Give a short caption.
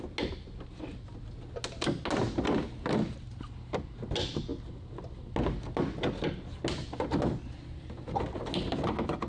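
Plastic rivets being popped loose and a Jeep JL's plastic inner fender liner being worked free: irregular clicks and knocks with a few short scraping stretches.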